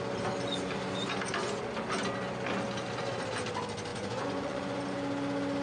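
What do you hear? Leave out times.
A Kobelco hydraulic excavator's diesel engine running under working load.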